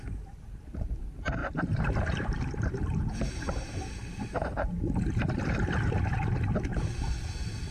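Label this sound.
scuba regulator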